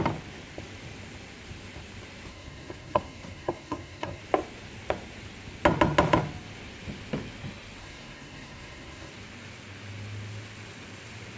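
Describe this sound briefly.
Chicken and vegetables frying in a little vegetable oil in a pan, a steady sizzle.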